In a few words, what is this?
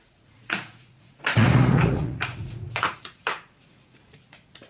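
drawer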